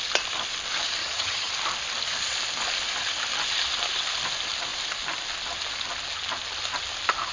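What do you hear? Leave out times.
Small tangra fish sizzling as they fry in hot oil in a wok, a steady hiss with occasional sharp pops.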